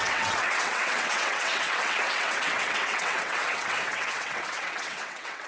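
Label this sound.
audience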